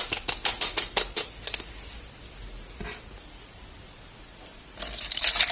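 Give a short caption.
A metal spoon clinking rapidly against a bowl while stirring sugar and lemon zest.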